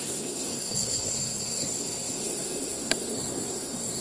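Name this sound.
blowtorch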